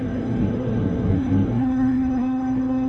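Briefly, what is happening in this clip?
Steady hum inside a moving OTIS Series 5 hydraulic elevator car.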